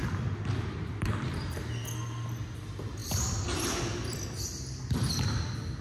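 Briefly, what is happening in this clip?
Basketball bouncing on a hardwood gym floor: a few separate sharp thuds. Sneakers squeak on the court between them.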